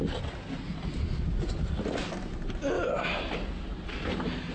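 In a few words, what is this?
footsteps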